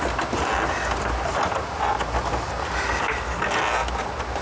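Plastic dash panel and AC ducts being pressed and worked into place by hand: irregular clicks and knocks of plastic trim, over a steady low hum.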